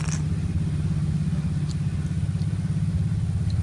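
Steady low hum of a running shop fan, fluttering slightly, with a few faint clicks as the sensor is handled.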